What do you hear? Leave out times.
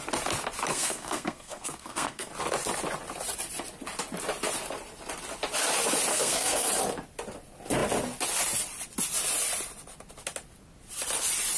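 Unboxing handling noise: a cardboard box.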